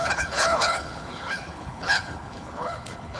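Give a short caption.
A flock of Canada geese honking as they fly off together.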